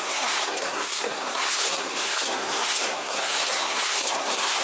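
Someone wading through shallow marsh water among reeds: a rhythmic sloshing swish at each step, about two to three a second.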